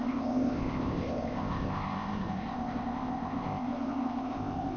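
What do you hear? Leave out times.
Drift car's engine heard from inside the cabin, revving up and down continuously through a drift run.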